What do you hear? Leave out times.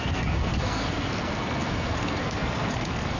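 Steady heavy rain hissing.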